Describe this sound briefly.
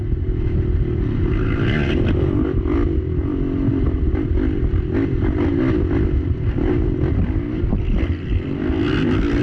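Racing ATV engine running hard throughout, its pitch rising and falling as the throttle is worked. Scattered knocks and clatter from the quad bouncing over rough dirt and rocks run through it.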